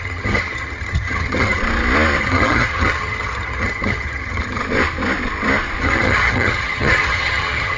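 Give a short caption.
KTM 200 XC two-stroke dirt bike engine revving up and down as it is ridden hard, the pitch rising and falling constantly.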